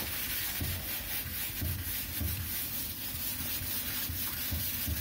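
A whiteboard being wiped with a crumpled paper tissue: faint rubbing, with a few soft low knocks as the board is pressed.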